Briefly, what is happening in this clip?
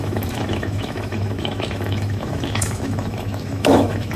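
Onion-tomato masala frying in oil in a karahi, a faint, steady crackling sizzle.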